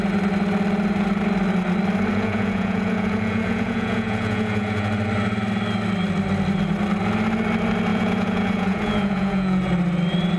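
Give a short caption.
DJI Phantom 1 quadcopter's electric motors and propellers buzzing loudly, heard from the GoPro mounted on the drone, the pitch wavering with the throttle.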